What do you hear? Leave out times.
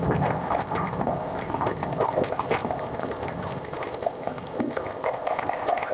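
Shallow river water trickling and babbling over gravel.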